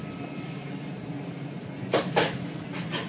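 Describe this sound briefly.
Scattered clinks and clatter of dishes and metal utensils being handled in a commercial kitchen, one of them ringing briefly, over a steady low hum.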